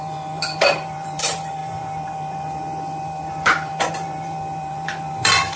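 Kitchen utensils and pans clinking and knocking lightly, several separate clinks with a pair close together near the end, over a steady faint hum.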